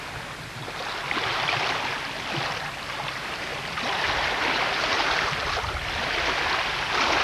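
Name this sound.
water waves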